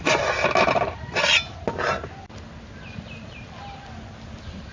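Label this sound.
pot lid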